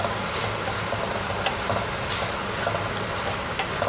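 Light, irregular clicks and scrapes of a spoon stirring thick carrot halwa in a kadhai, over a steady low hum.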